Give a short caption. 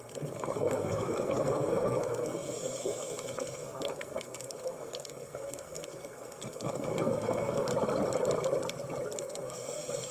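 Scuba diver breathing through a regulator underwater.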